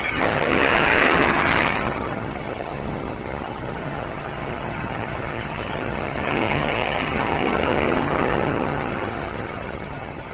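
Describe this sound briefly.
Small ocean waves breaking and washing up the shore, coming in swells.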